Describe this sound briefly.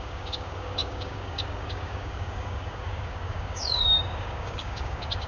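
Wild songbirds calling.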